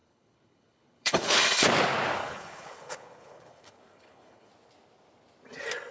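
A Traditions PA Pellet flintlock muzzleloader fires: a sharp crack about a second in, then a louder boom half a second later. The report echoes away over the next few seconds.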